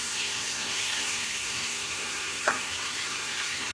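Pomfret fish pieces frying in hot mustard oil, a steady sizzling hiss with one short louder sound a little after halfway. The sizzle cuts out abruptly just before the end.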